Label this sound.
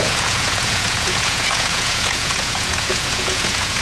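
rain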